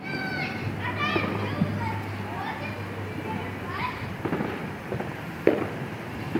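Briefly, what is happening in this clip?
A single aerial firework shell bursts with a loud bang.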